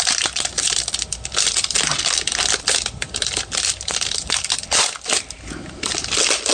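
Foil wrapper of an Upper Deck Artifacts hockey card pack crinkling and tearing as it is ripped open by hand: a rapid, uneven run of crackles, with the loudest rip about four and a half seconds in.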